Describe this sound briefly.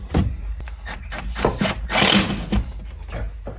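Milwaukee M12 cordless impact driver running in a few short bursts, driving screws into plywood.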